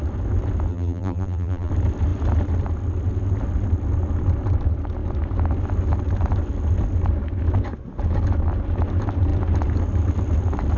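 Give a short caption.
Mountain bike rolling fast down a rough dirt and gravel track: heavy wind rumble on the bike-mounted camera's microphone, with the rattle and knocks of the tyres and frame over stones and bumps.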